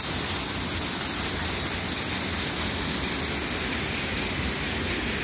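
Steady rush of water falling and splashing at a large mill waterwheel, an even hiss with a low rumble beneath.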